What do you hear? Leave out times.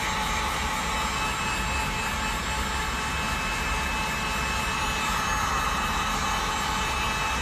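Chicago Electric heat gun running, a steady rushing hiss of its fan blowing hot air. The hot air is softening a rubber grip wrap so it can be pressed down onto the pistol frame.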